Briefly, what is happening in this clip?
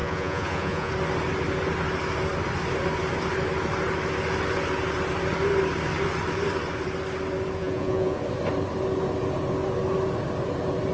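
Glass-bottom tour boat's engine running steadily under way, heard on board as an even hum with a constant pitch.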